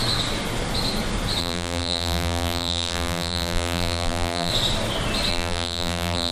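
Short high chirps repeating evenly, a little under two a second, over a faint hum, with a brief scratch about two and a half seconds in.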